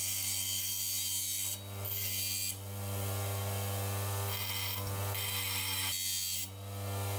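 Bench grinder running with a steady hum while a high-speed steel tool bit is held to the wheel, giving a hissing grind. The grind comes in passes, breaking off briefly about one and a half and two and a half seconds in and easing about six and a half seconds in as the bit is lifted away.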